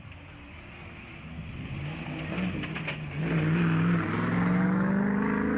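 Off-road competition 4x4's engine under hard throttle on a dirt course, growing louder as it approaches. It holds a steady note, then revs up in a long rising climb near the end, and cuts off suddenly.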